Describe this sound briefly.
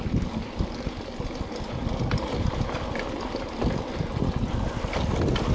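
Mountain bike ride on dirt singletrack: tyres rolling over the trail, with scattered clicks and rattles from the bike, and wind buffeting the microphone.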